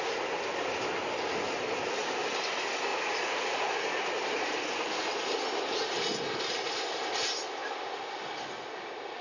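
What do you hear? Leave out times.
Freight train of open coal wagons rolling past: steel wheels rumbling and clattering on the rails, with a thin squeal of wheel on rail.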